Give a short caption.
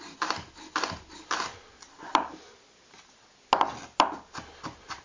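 Chef's knife mincing garlic on a wooden cutting board: a few single heavy knocks.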